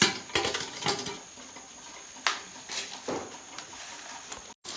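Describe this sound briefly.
Banana leaves rustling and crackling in the hands as they are folded and tied into a parcel around a fish, in irregular crisp clicks.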